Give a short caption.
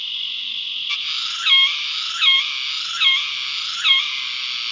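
Steady, high-pitched forest insect chorus.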